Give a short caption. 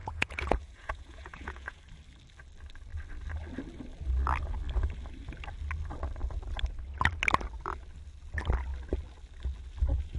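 Underwater sound picked up by a camera in a waterproof housing on a freediver: a low, muffled rumble of water movement with scattered sharp clicks and knocks at irregular intervals.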